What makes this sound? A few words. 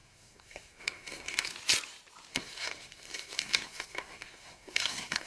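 wrapping paper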